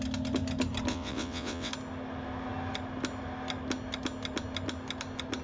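Newly replaced keying relay in a 2x8 CB linear amplifier clicking in and out over and over, about four to five clicks a second, over a steady hum.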